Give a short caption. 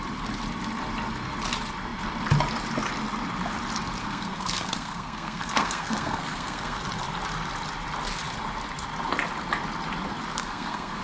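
Parboiled rice and boiling water being ladled out of a large aluminium pot and poured into a plastic colander to drain: splashing and pouring.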